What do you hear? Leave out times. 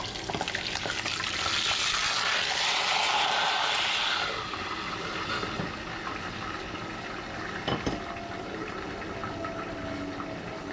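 Milkfish (bangus) frying in oil in a covered pan: a steady sizzle with scattered crackles.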